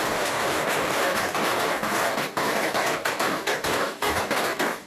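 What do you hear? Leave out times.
Rapid gunfire from several 5.56 mm M4 carbines firing at once.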